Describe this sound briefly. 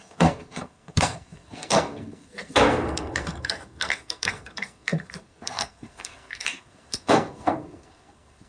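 Irregular clicks, knocks and rattles of hands working on an EWM Picomig 180 Puls inverter welder.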